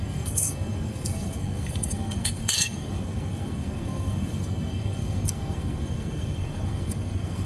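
Light metal clicks and scraping of a small steel pick worked against the housing of a forklift roll clamp's hydraulic rotary motor, a dozen or so scattered ticks with the loudest about two and a half seconds in. A steady low rumble runs underneath.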